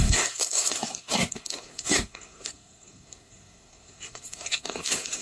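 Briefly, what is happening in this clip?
Hands squeezing, stretching and folding a large lump of glossy slime: irregular sticky crackles and sharp pops.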